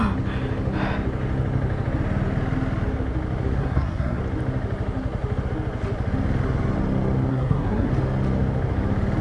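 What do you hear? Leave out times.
Honda CRF300 Rally's single-cylinder engine running at low, steady revs as the motorcycle creeps along in low gear.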